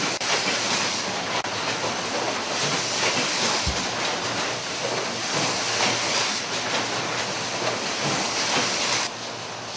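Needle assembling machine running: a steady hiss and clatter of automated machinery. It drops a little in loudness near the end.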